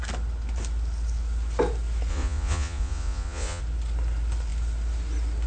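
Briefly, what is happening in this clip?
A few light clicks and knocks of plastic paint squeeze bottles being handled.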